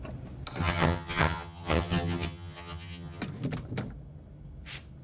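Metal clicks and rattles of a door's locks and latches being undone, with a heavier thump about two seconds in, then the wooden door being pulled open a crack.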